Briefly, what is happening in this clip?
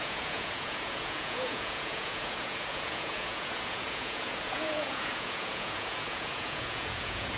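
Waterfall and stream water running as a steady rushing hiss, with a few faint short chirps over it.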